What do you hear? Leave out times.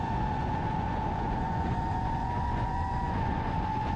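A steady machine whine over a low rumble.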